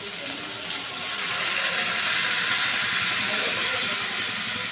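Water poured into a hot pan of fried masala, hissing and sizzling as it goes in, to make the curry's gravy. The hiss builds over the first couple of seconds, then eases off a little.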